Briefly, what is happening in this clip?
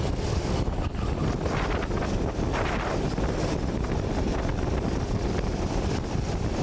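Go-kart engine running at racing speed, picked up by an onboard camera with heavy wind buffeting on the microphone.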